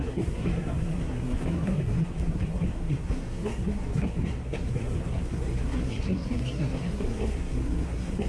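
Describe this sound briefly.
Interior running noise of a TRA Tze-Chiang EMU1000 electric express train: a steady low rumble of wheels on rails, with irregular clicks and knocks as the wheels cross rail joints.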